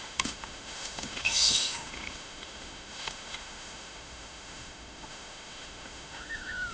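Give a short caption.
Two-week-old Siamese kittens mewing while they nurse: about ten short, high-pitched mews that rise and fall, scattered through.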